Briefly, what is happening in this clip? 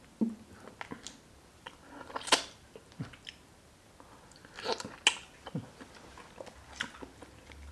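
Close-miked eating sounds: the shell of a cooked shrimp from sinigang na hipon cracking and crackling as it is peeled off by hand, with chewing.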